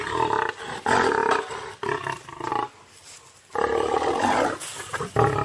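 A male lion roaring in a series of loud calls, each about a second or less, with a short pause a little past the middle.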